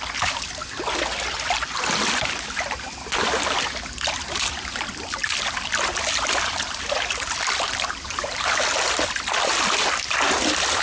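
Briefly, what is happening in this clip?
Bare feet wading through a shallow stream, with scattered splashes and water trickling.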